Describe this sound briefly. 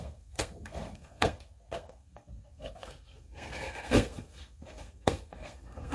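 String ties and clear tape on a cardboard packaging insert being snipped with a small blade and pulled away, with irregular snips, tearing and cardboard rustling.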